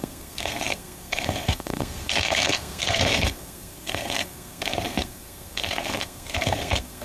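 Lo-fi tape noise soundtrack: about a dozen short bursts of scratchy static cutting in and out over a low hiss, the loudest a little under halfway through.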